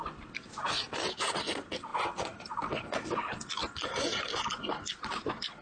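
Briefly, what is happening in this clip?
A person chewing a mouthful of food close to a clip-on microphone, with quick irregular mouth clicks and smacks.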